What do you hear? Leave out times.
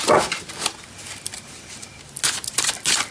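Tarot cards shuffled by hand.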